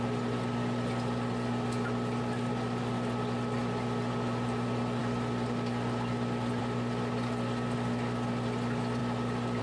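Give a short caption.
Aquarium aeration running: a steady low electric hum with water bubbling and trickling as air stones bubble in the tank.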